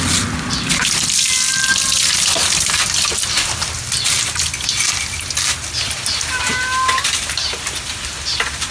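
Water scooped from a plastic basin with a dipper and poured over a dog's back during a bath, splashing and dripping, with hands rubbing the wet coat. Two short high-pitched squeaks come about one and a half seconds in and again about six and a half seconds in.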